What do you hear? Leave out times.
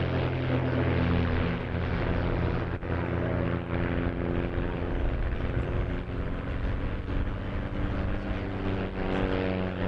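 Propeller-driven aerobatic biplanes' piston engines running loud overhead.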